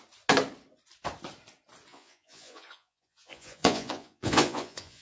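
Plastic water bottle flipped and landing or falling on a wooden stool top: several sharp thunks.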